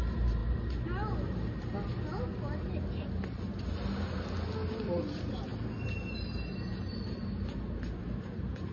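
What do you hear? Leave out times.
Underground station ambience.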